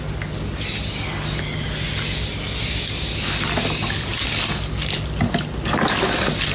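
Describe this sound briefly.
A spoon stirring and scraping a wet chili-paste and coconut-milk dressing in a plastic bowl: soft squelching with light clicks and knocks, over a low steady hum.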